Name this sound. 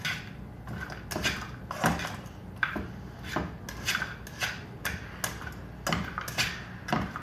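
pot lid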